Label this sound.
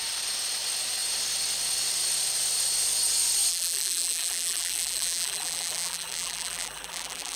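train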